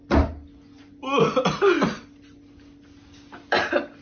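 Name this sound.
table knocking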